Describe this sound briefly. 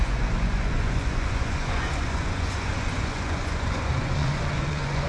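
Road traffic going by.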